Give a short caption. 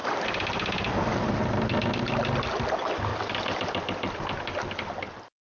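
Mechanical clattering.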